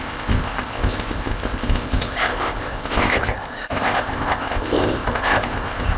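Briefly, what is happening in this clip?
Mountain bike riding down a dirt trail: tyres rolling over dirt and stones.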